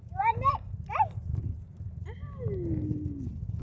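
Children's wordless voices: a few quick, high squealing calls, then a long falling 'ooh', and another call near the end, over a steady low rumble inside a car.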